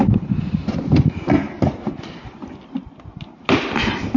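Plastic retaining clips snapping loose as the rear bumper cover of a 2006–2012 Honda Civic hatchback is pulled away from the body by hand. A few light clicks come first, then three sharp snaps near the end, the last the loudest.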